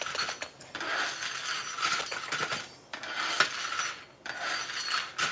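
Two metal print-scraper blades chopping and scraping through a pile of small 3D-printed plastic bits on a flexible steel print bed: an irregular run of clicks, rattles and scrapes of metal against plastic and plate.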